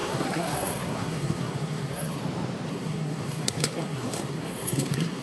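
Steady low drone of motor traffic or a running engine, with a few faint clicks a few seconds in.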